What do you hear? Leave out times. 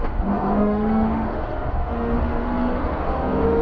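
Opel Ascona 400 rally car's four-cylinder engine heard from inside the cabin, pulling hard on a stage. Its pitch climbs and breaks off at each gear change.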